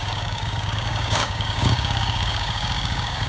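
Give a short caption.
A 1951 Vincent Rapide's 998 cc V-twin engine runs at a steady idle.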